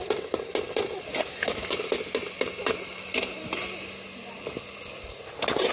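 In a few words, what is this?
knocking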